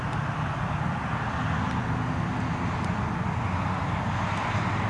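Steady outdoor background noise with a low hum underneath, like distant traffic, and a few faint ticks.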